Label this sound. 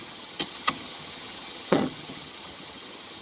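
nail gun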